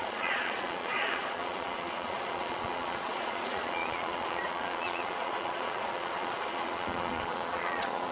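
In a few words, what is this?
bird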